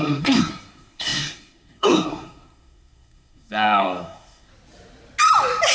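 Actors' voices making a string of invented noises one after another as an imaginary ball is passed round in a drama warm-up game: short breathy gasps, a falling whoop about two seconds in, a low voiced sound near four seconds, and a loud shrill cry near the end.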